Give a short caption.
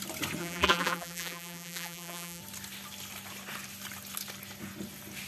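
Water running and splashing into a stainless-steel kitchen sink as mushrooms are rinsed by hand in a plastic colander and bowl.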